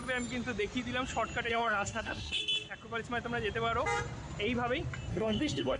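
Mostly close talking over road traffic, with a short car horn toot about two and a half seconds in.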